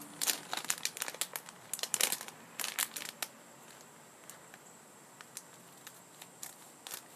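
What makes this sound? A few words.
plastic bag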